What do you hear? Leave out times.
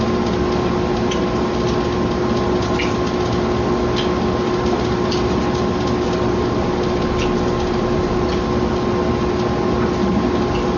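People chewing fried chicken: scattered crunches and wet mouth clicks and smacks at irregular moments, over a steady electrical-sounding hum.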